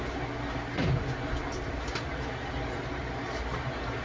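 A single sharp knock of a hard object in the kitchen about a second in, over a low steady hum.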